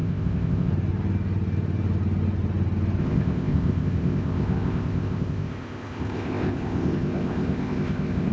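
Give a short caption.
Autopia ride car's engine running steadily as the car drives along the track, heard from the driver's seat.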